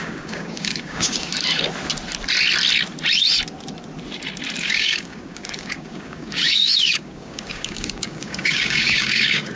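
Fly reel's clicker drag buzzing in five short bursts, a few with a rising or falling whir, as a hooked trout runs and pulls line off the reel.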